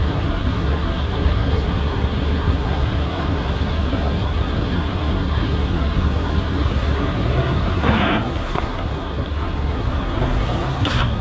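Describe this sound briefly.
2014 Range Rover Sport's engine running steadily at low revs as it crawls over rock.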